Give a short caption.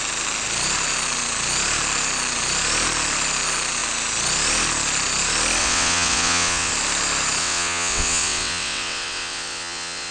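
LEGO Power Functions M motor spinning at high speed right next to the microphone, a whine that sounds like a supercharger.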